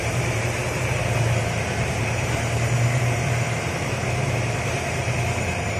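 A fishing boat's engine running steadily with a deep, even hum.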